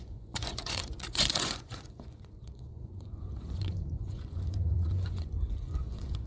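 Dry dead wood crackling and snapping as a dead shrub's stems are pulled and broken by hand. There is a dense burst of cracking about a second in, then quieter scattered crackles.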